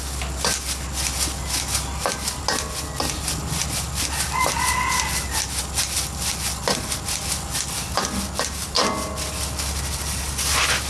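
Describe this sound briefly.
Tongs clicking and scraping against a wok as stir-fried rice vermicelli is tossed, a steady run of sharp clicks.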